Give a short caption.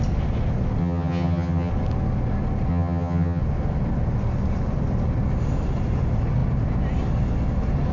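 River sightseeing boat's engine running steadily, a constant low drone heard from on board.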